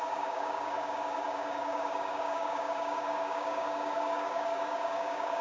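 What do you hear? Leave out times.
Hotpoint Ultima WT960 washing machine spinning its empty drum at about 800 rpm on an intermittent spin between rinses: a steady motor whine.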